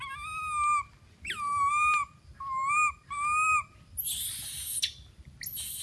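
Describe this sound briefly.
Baby long-tailed macaque crying: a string of short, high coo calls, each rising and falling in pitch, mixed with harsh, noisy screams. These are infant distress calls, the sound of a baby that is separated from its mother or wanting to nurse.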